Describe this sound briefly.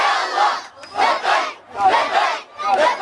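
A large crowd of men and boys chanting slogans in unison.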